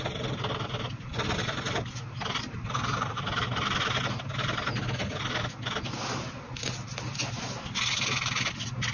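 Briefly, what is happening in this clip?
Felt-tip marker rubbing back and forth on paper as an area is coloured in.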